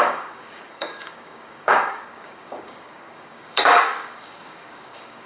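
Small ceramic bowls set down one after another on a wooden tabletop: three sharp clacks roughly two seconds apart, each with a short ring, and a few lighter knocks between them.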